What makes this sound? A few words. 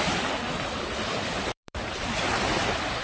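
sea waves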